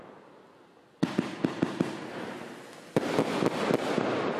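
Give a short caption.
St8ment 'Hermanos' consumer fireworks cake firing shot after shot: sharp reports and bursts over dense crackling.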